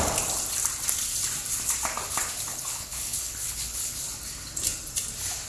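Water from a garden hose running and splashing onto wet ground, with a few light knocks.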